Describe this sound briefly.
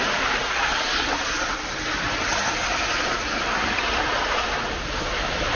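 Hornby APT model train, fitted with a replacement ringfield motor kit, running around 00 gauge track: a steady running noise of wheels on rail and motor, swelling slightly as the train passes close, with an odd sharp click. The motor is running smoothly, "like a little dream".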